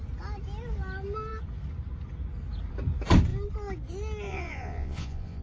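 High-pitched voice speaking in short bending phrases over a low, steady car-cabin rumble, with a single sharp thump about three and a half seconds in.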